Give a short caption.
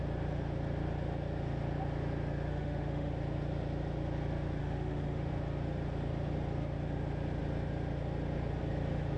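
The Krosh all-terrain vehicle's Loncin 30 hp petrol engine running steadily under load as it drives along.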